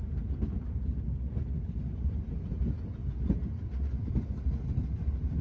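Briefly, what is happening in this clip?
Passenger train running along the track with a steady low rumble and an occasional sharp clack from the wheels and rails.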